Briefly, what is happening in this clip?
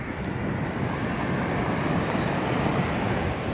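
Steady rushing of wind buffeting the microphone while riding a bicycle.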